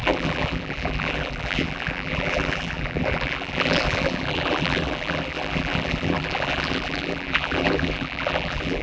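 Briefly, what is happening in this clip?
Choppy sea water splashing and rushing against a one-man outrigger canoe's hull as it is paddled, in irregular gusts of splashes, with wind buffeting the microphone.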